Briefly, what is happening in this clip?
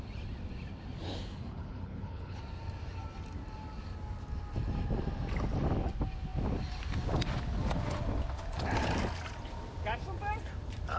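Low rumble of wind on the microphone.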